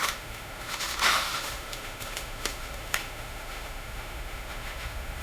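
Light handling noise from an incense stick and its box being picked over: a sharp click just after the start, a short rustle about a second in, two small clicks in the middle and another rustle near the end, over a faint steady hum.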